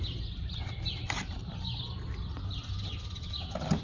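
A bird chirping repeatedly in the background, a short falling chirp every half second or so. Over it come a couple of sharp taps from a cardboard box being handled, the louder one near the end.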